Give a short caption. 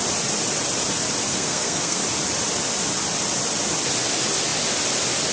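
Steady rush of fast-flowing river water, an even hiss with nothing else standing out.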